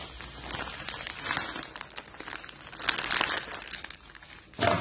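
Plastic sugar bag crinkling as it is handled and tipped, sugar pouring from it into a pot, with louder rustling about three seconds in and a heavy thump near the end.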